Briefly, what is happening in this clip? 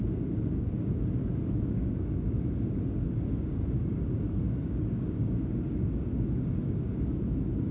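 Passenger airliner cabin noise in flight: the steady low rumble of the engines heard from inside the cabin.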